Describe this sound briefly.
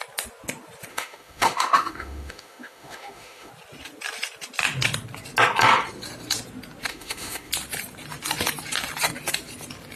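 Hands handling a plastic surprise-egg capsule, its paper sheets and the small plastic toy inside: scattered clicks and taps of plastic.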